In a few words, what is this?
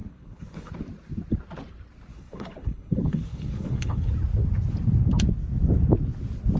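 wind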